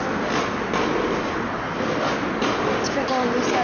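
Indistinct conversation of people talking, over a steady background hiss.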